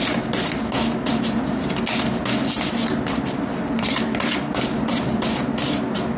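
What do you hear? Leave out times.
A deck of tarot cards being shuffled by hand.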